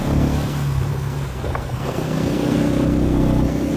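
Motorcycle engine running under way: its pitch drops at the very start, holds lower, then rises again about two seconds in as the throttle is opened.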